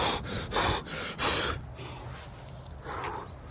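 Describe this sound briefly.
A man breathing hard and fast, gasping in and out, out of breath from the excitement of fighting and landing a big fish.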